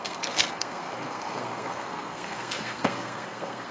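Steady trickle of aquarium water, with a few sharp clicks in the first second and a couple more near the end.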